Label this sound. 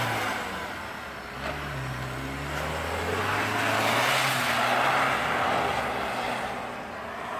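diesel engine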